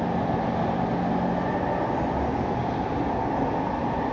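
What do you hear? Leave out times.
SMRT C151 metro train running at speed, heard from inside the carriage: a steady, loud rumble of wheels and running gear.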